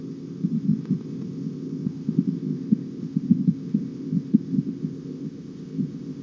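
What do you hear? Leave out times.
A steady low hum with faint, irregular low thumps scattered through it.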